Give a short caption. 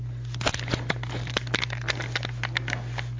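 Handling noise from a handheld camera and laptop being moved about.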